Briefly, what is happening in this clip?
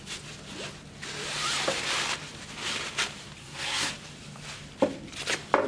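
Metal tube being pushed through a fabric sleeve: rustling and scraping of the fabric over the tube, broken by several sharp knocks and clacks as the tube and its plastic fittings bump the table. A steady low hum runs underneath.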